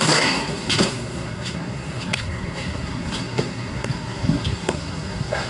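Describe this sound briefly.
A street mountain bike's tyres and frame knocking on a concrete ledge.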